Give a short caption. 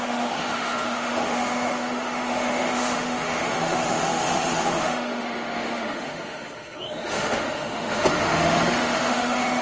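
Royal Commercial 18-inch upright vacuum cleaner running steadily as it is pushed over scattered junk on carpet.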